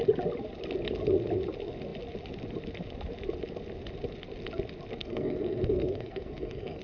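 Muffled underwater noise picked up by a camera underwater: a low, wavering rush that swells and fades, with scattered faint clicks.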